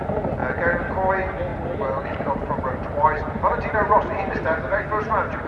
Castle Donington, UK - british motorcycling grand prix 2002 ... qualifying ...
british motorcycle grand prix 2002 ... qualifying ... single point mic to sony minidisk ... commentary ... time approximate ...